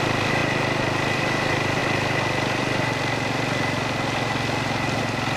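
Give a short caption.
ATV engine running while riding.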